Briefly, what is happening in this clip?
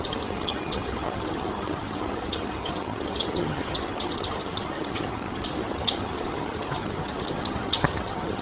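A kitchen tap running into a sink, with a steady stream and irregular splashing.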